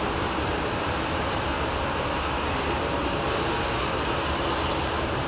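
Winged sprint car V8 racing engines running at speed on the dirt track, a steady dense engine noise with no let-up.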